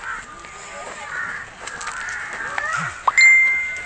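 Outdoor background of distant voices and bird calls, with a single sharp metallic ding about three seconds in that rings on and fades over about a second.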